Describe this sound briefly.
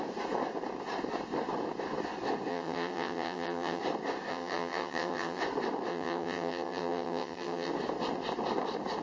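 A steam-hauled passenger train running, heard from an open carriage window: a loud, rushing noise with a fast, even beat.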